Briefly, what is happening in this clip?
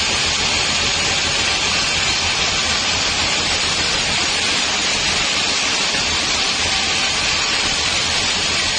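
Band sawmill blade cutting lengthwise through a teak log, a steady hiss of the blade in the wood with the machine's low hum underneath.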